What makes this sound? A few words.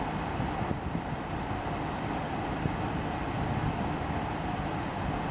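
vehicle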